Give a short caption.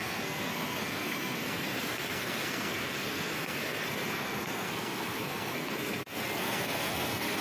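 Muddy floodwater of a rain-swollen mountain stream rushing over rocks, a steady loud rush of water.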